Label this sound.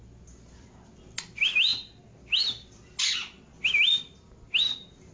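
parakeet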